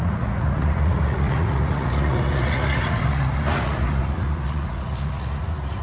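GMC Sierra 2500 HD pickup's engine idling steadily, with a brief knock about three and a half seconds in.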